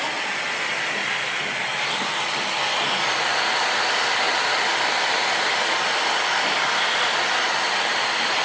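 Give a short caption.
Hair dryer blowing steadily.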